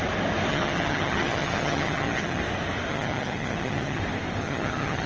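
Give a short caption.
Wind on the microphone over small surf waves washing onto the beach: a steady rushing noise.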